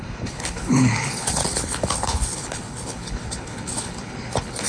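A folded paper slip being handled: light rustling and crinkling with scattered small clicks, one sharper tap a little over two seconds in.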